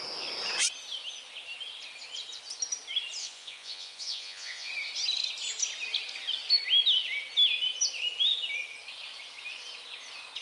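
Several songbirds singing and calling over one another in a dense chorus of short chirps, trills and sweeping notes, after a brief sharp click about half a second in.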